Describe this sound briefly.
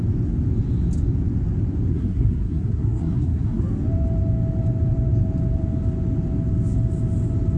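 Steady low rumble of an airliner cabin in the climb after takeoff, the engines and airflow heard through the fuselage.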